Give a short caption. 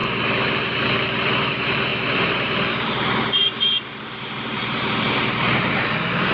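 The diesel engines of a Sonalika 745 and a Mahindra 265 DI tractor running hard under heavy load as the two tractors pull against each other, chained together.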